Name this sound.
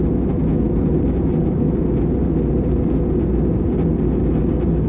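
airliner cabin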